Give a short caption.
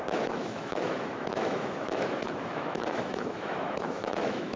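Pyroland 'Night Nurse' firework battery (30 mm calibre, 500 g net explosive) firing.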